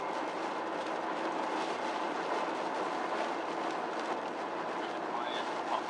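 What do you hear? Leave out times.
Car heard from inside the cabin, its 1.9-litre diesel engine running under a steady drone of tyre and road noise while cruising.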